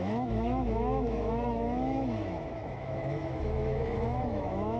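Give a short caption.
Two-stroke snowmobile engine revving up and down over and over as the sled ploughs through deep powder snow.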